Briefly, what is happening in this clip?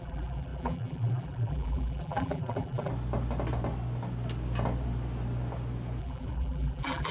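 A metal utensil clinking and scraping against a metal ramen pot while noodles are stirred.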